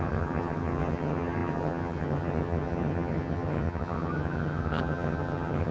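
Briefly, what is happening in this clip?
Wind rushing over the microphone of a moving motorcycle, with engine and road noise, in a steady continuous rumble.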